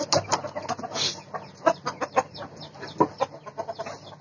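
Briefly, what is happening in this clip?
Domestic chickens clucking.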